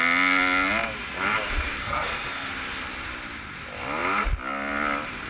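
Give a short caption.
Motocross bike's single-cylinder engine revving up and falling back again and again through gear changes as it is ridden around a dirt track, heard from a helmet-mounted camera with low wind rumble.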